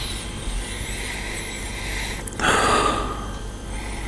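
A man sniffing whisky at the rim of a tasting glass: one faint inhale through the nose about two and a half seconds in.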